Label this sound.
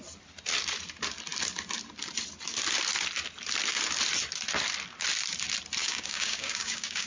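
plastic wrap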